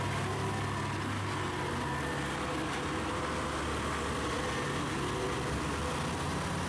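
Kubota DC-70 rice combine harvester running close by: its diesel engine and threshing machinery make a steady, unbroken drone.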